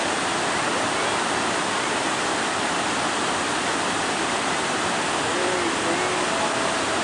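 Loud, steady rush of a wide, multi-tiered waterfall, water cascading over rock ledges into a pool.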